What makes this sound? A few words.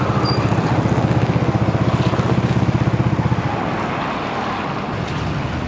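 motorcycle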